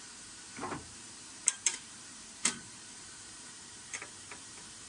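Sharp metal clicks and knocks as parts and clamps are handled in the bed of a milling machine, over a steady hiss. A duller knock comes about a second in, then three sharp clicks in quick succession and a few lighter ones near the end.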